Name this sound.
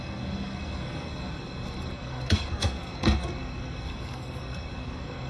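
clicks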